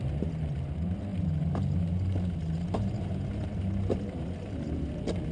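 Suzuki RM250 two-stroke single-cylinder motocross engine running at low revs, with sharp ticks about every second.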